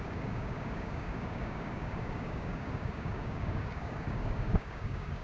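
Waterfall in flood, a heavy volume of water pouring down a rock gorge: a loud, steady rushing noise. A brief knock is heard a little before four and a half seconds in.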